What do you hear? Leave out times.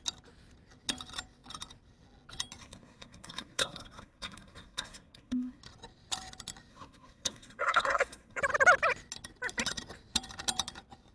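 Irregular metallic clinks and taps of hand tools, a steel bar and wrench, on a mower blade spindle and pulley as its nut is worked tight, with several louder ringing clinks in clusters.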